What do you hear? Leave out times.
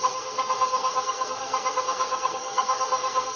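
Electric bowl-lift stand mixer running at low speed, beating flour into butter cookie dough.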